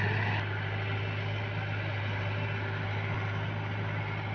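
Yanmar AW70GV combine harvester's diesel engine running steadily with a constant low hum.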